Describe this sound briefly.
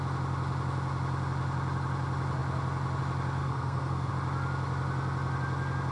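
A heavy vehicle's engine idling, a steady low drone that holds unchanged.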